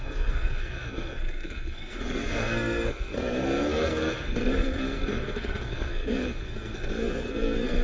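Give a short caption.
Dirt bike engine running under load, revving up in repeated rising sweeps and easing off between them.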